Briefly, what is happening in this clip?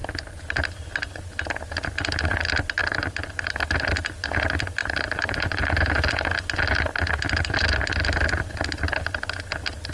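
Four-wheel-drive's engine running low and steady, heard inside the cabin, with frequent rattles and knocks as the vehicle bounces over a rough dirt track.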